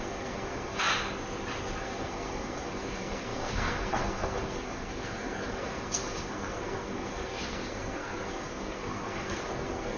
Sounds in main corridor of the Royal Hallamshire Hospital in Sheffield near main lifts.